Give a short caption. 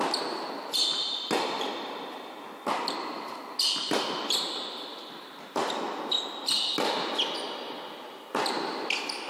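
Tennis rally.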